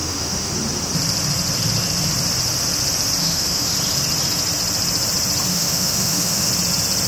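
Steady, high-pitched drone of a summer insect chorus, with a second, higher-pitched layer joining about a second in.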